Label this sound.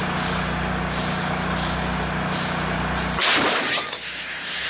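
motor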